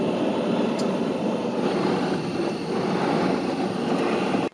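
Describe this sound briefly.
Workshop sounds from building a trumpet.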